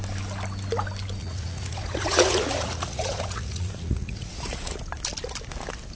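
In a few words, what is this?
water splash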